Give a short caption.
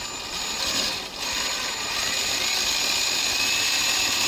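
Cordless drill driving three-inch galvanized screws into wood.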